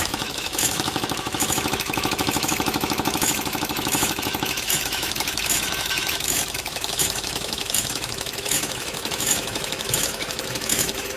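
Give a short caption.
Small model heat engines running, a rapid mechanical clatter and ticking with a few louder clicks.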